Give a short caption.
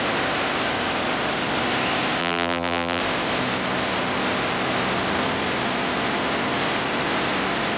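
Glacial-fed mountain river rushing in white water over boulders.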